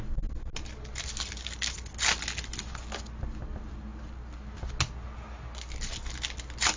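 Trading cards being handled and shuffled, with sharp snaps and rustles coming irregularly, several times over.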